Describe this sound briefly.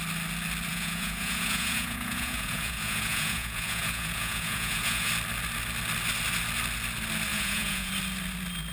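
Caterham R300 Superlight race car's four-cylinder engine heard onboard at racing speed.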